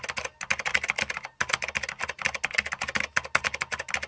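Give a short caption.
Rapid computer-keyboard typing.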